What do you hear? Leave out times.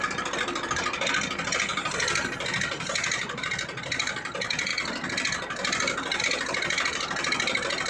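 Steady vehicle engine-like running noise that wavers slightly in level, with most of its sound in the upper middle range and little low rumble.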